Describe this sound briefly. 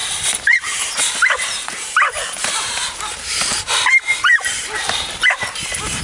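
Young Belgian Malinois barking and yipping in short, high-pitched bursts, about a dozen at irregular intervals, as it is worked up at a helper's bite pillow in protection training.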